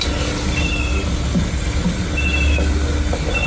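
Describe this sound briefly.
Whole potatoes frying in a pot, sizzling steadily as a plastic spatula stirs them now and then. Short high chirps and quick trills come again and again throughout.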